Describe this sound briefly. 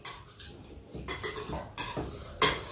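Metal spoons and forks clinking and scraping against ceramic bowls and plates as several people eat: a scattered string of short clinks.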